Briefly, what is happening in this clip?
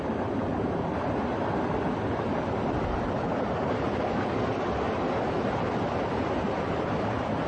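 Steady rush of falling water from a waterfall, with the creek splashing down between boulders at its base.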